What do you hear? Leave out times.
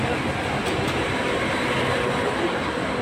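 Bangkok MRT Blue Line subway train standing at the platform with its doors open: a steady hum and rumble.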